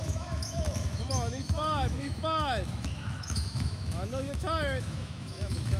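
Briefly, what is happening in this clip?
Several basketballs being dribbled at once on a sports-hall floor, a steady, overlapping patter of bounces. Voices come and go in the background.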